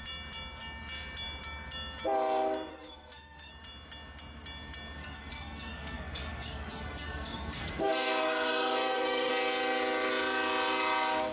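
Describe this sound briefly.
Mechanical crossing bell ringing steadily as a diesel freight led by two GE ES44DC locomotives sounds its multi-note air horn for the crossing.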